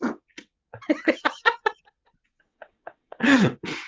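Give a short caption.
Two people laughing over a video call: short broken bursts of laughter.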